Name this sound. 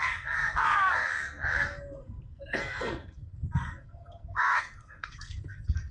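crow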